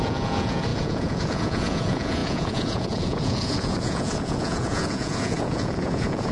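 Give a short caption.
Passenger train running at speed, heard from an open coach window: a steady rush of wind across the microphone over the train's running noise.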